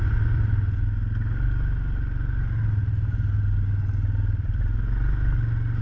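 Quad ATV engine running steadily at a constant note as it rides along.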